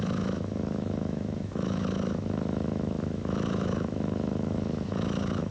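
Sleeping long-haired cat rumbling loudly as it breathes: a continuous low, vibrating rumble, with a rasping hiss swelling about every second and a half on each breath.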